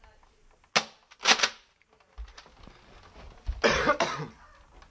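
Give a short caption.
Nerf blasters firing: a handful of sharp pops, some coming in quick pairs.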